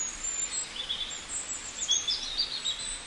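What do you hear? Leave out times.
Several small birds chirping and singing, with short high chirps, quick rising and falling whistles and rapid trills overlapping and coming and going over a steady background hiss.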